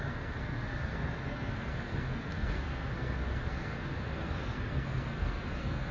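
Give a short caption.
Steady engine and road rumble heard inside the cab of a 2017 Toyota Tacoma TRD Off Road while it drives slowly.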